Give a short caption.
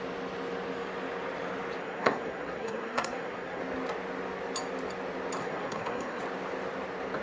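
Steady hum of a garage fan, with irregular sharp metallic clicks and clinks from hand tools working on the motorcycle's clutch cable adjustment as it is loosened.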